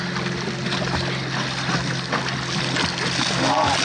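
A boat engine idling close by, a steady low hum.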